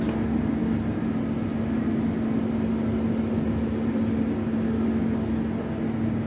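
Steady hum of an air-handling fan in a small tiled bathroom: one constant low tone over a rush of air noise, with a faint click about half a second in.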